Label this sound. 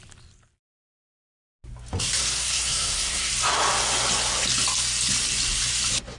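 water tap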